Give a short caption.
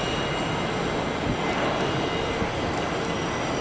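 Jet airliner engines running with a loud, steady roar as a Boeing 777 lands and rolls out on the runway.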